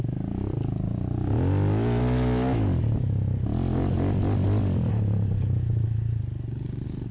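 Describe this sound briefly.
Bashan 250 quad's four-stroke single-cylinder engine under way.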